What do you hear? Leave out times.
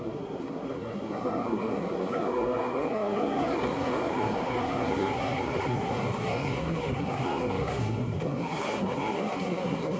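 A Musashino Line train approaching and passing close by.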